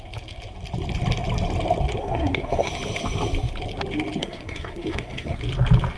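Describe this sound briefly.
Scuba regulator breathing heard underwater.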